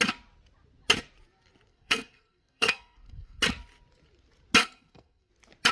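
A hand tool striking hard, firmly stuck material seven times, about one blow a second. Each blow is a sharp crack, some with a brief metallic ring. Water-damaged old material is being broken out so it can be redone.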